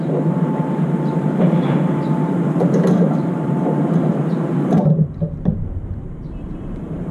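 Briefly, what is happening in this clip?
Steady low urban background rumble, like distant traffic, with a few faint clicks.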